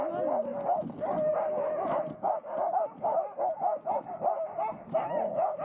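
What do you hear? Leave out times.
A team of sled huskies barking, yelping and howling all together, many short high calls overlapping without a break: the excited noise sled dogs make when held back, eager to run.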